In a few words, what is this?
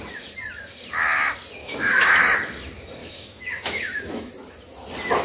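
crow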